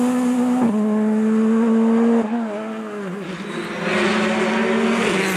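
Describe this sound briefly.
Rally cars passing one after another through corners, their engines revving hard. Pitch climbs through the gears and drops sharply as they brake.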